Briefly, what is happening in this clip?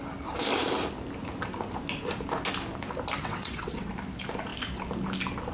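Close-miked mukbang eating of mie ayam (Indonesian chicken noodles): wet chewing and mouth clicks throughout.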